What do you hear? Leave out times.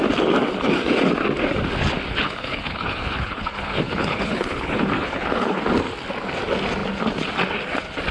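Mountain bike rolling fast down a snowy, rooty forest trail: a steady rumble of tyres over snow, ice and roots, with frequent knocks and rattles from the bike and wind on the microphone.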